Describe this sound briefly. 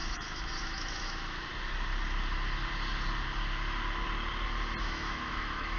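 Go-kart running at speed around a kart track, its pitch rising and falling as it brakes and accelerates through the corners.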